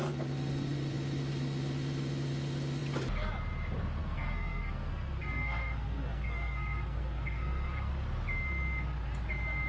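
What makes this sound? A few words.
motion alarm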